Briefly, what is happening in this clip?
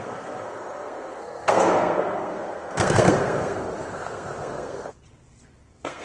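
Skateboard wheels rolling on a concrete floor, swelling and fading as the board passes. Several hard clacks of the board hitting or landing echo through the room.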